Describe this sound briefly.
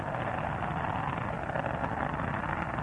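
Space Shuttle Endeavour's ascent roar from its solid rocket boosters and three liquid-fuel main engines.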